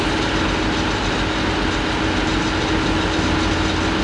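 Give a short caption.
Diesel engine of a crawler crane on a barge, running steadily as the crane holds and slowly lowers a steel sheet pile.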